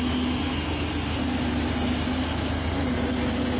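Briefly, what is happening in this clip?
Diesel engine of a Hyundai Mighty EX8 vacuum sewage-suction truck idling steadily, a low, even hum.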